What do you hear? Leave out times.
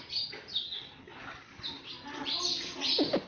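Indian ringneck parakeet calling in short, high notes that rise and fall.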